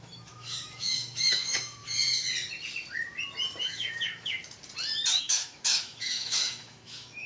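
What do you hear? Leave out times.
Cucak ijo (greater green leafbird) of the Banyuwangi strain singing: a fast, varied run of whistles and chirps mixed with harsh rasping notes.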